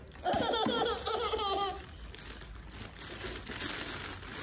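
A young child laughing loudly and high-pitched for about a second and a half, then thin plastic wrapping crinkling as it is pulled off a toy truck.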